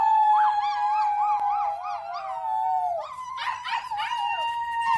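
Several people howling like wolves in long overlapping held notes, one voice wavering up and down in pitch for a while, with fresh howls joining about three seconds in.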